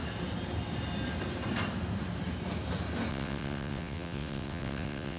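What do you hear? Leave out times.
Double-stack intermodal freight train rolling past, its loaded container well cars giving a steady low rumble with wheel clatter over the rail joints.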